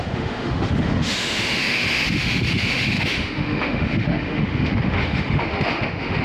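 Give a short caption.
Passenger train coaches rolling slowly, wheels knocking irregularly over the rails.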